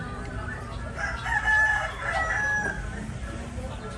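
A rooster crowing once, starting about a second in and lasting nearly two seconds.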